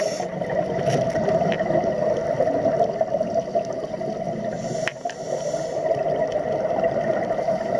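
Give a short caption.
Underwater sound through a camera housing.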